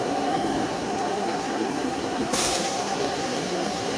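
Osaka Metro Sakaisuji Line subway train standing at the platform, its running equipment giving a steady hum with a faint whine. About two and a half seconds in comes a short, sharp hiss of released air.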